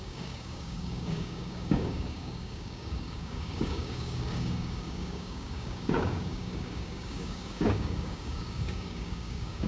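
Railway passenger coaches rolling slowly past, the wheels knocking over rail joints about every two seconds over a low steady rumble.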